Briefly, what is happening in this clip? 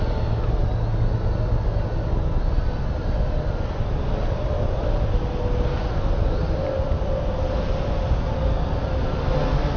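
Syma X8HG quadcopter's brushed motors and propellers whining steadily in flight, heard from its onboard camera over a low rush of air.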